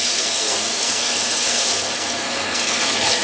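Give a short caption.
Kitchen faucet running steadily into a stainless steel sink.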